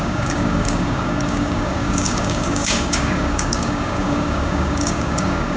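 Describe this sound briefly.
Baby monkey eating fresh lotus seeds from the pod: a few faint, sharp crunches and clicks as it bites seeds and picks at the pod, over a steady low hum.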